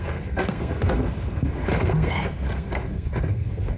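Soft rustling and a few light taps as hands handle a large dog's bandaged leg and fur on a towel.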